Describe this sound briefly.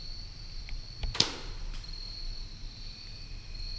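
Insects trilling steadily in the woods, a high-pitched chorus that swells and fades slowly.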